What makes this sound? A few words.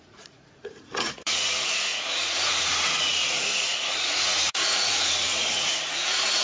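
woodworking tools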